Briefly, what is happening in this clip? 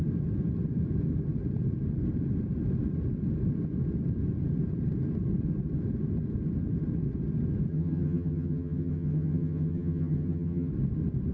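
Boeing 737-800 heard from inside the cabin while taxiing.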